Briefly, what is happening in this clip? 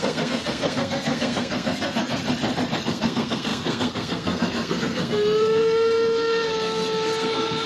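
Steam locomotive sounds.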